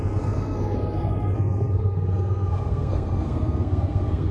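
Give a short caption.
Loaded freight train of covered hopper cars rolling by, a steady clatter of wheels on rail.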